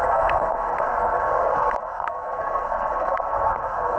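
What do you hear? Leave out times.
Muffled, narrow-sounding water noise picked up by a camera held underwater, with many small clicks and ticks throughout.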